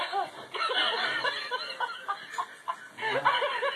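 Battery-powered laughing plush toy dog rolling on the floor and playing its recorded laugh, a rapid string of short 'ha-ha' syllables that pauses briefly about three seconds in and then starts again.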